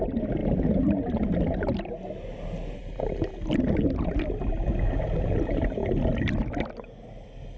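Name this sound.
scuba bubbles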